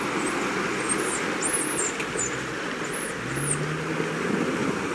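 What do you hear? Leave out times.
Hummer H3 driving through a shallow creek.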